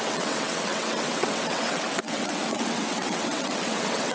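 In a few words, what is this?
rushing water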